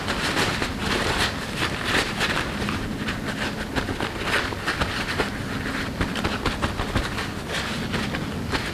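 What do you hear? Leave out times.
Paper towel rubbing and rustling against the skin of a raw sweet potato as it is wiped, a steady run of soft scuffs.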